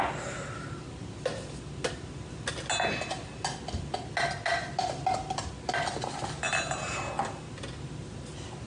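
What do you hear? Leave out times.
Half-cup measuring cup and glass bowl clinking and tapping as bath salts are scooped out and tipped into a glass jar.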